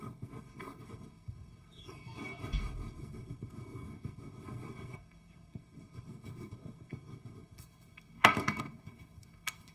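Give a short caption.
Paper and card being handled on a table: design paper sliding, rustling and being pressed onto a card gift box.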